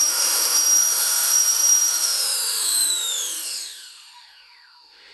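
A 70 mm electric ducted fan runs at full power with a loud, high whine over a rush of air. About two seconds in it is switched off and spins down, its whine falling in pitch until it fades away.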